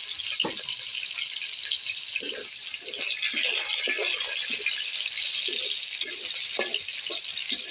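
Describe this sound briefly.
Food frying in hot oil in a wok.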